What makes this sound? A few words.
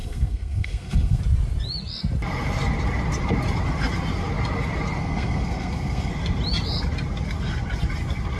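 bird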